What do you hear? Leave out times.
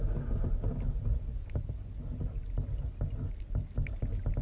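River current heard through an underwater camera.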